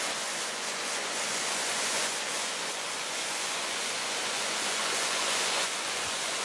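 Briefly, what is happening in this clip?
Water pouring off a wooden mill flume and splashing onto the rocks and gravel below: a steady rush of falling water.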